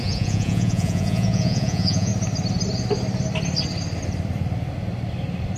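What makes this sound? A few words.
engine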